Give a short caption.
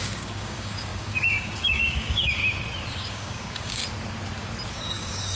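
A songbird singing outdoors in several bouts of quick, repeated high falling notes, over a steady low rumble with a few louder low bumps on the microphone.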